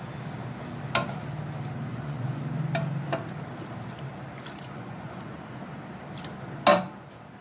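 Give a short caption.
A serving spoon knocking and scraping against a large metal cooking pot as chicken korma is spread over a layer of rice: a handful of sharp, irregular clacks.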